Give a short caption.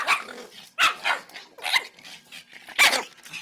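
Pug barking and growling in repeated short, sharp bursts, getting fierce in rough play.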